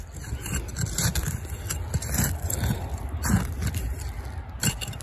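Gloved hand scraping and clawing at loose soil, dirt crumbling and falling, with a few sharp clicks among the scratching.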